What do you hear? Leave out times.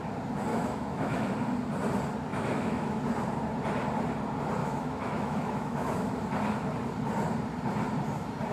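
Running noise inside a Toei Oedo Line 12-000 series linear-motor subway car travelling through a tunnel: a steady roar of wheels on rail.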